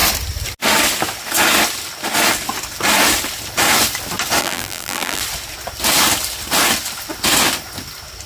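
Handmade straw broom sweeping a packed dirt floor: a run of brushing swishes, about one every two-thirds of a second, broken by a split-second dropout about half a second in and stopping near the end.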